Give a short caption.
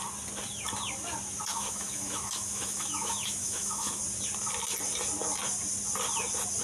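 Chickens calling in the background: a steady run of short falling clucks and peeps. A few sharp crunches stand out louder, from chewing raw cucumber.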